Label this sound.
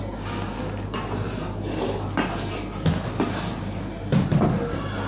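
spoon and pot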